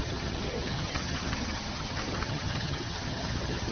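Ground-level fountain jets spraying and splashing onto wet paving stones, a steady hiss of falling water.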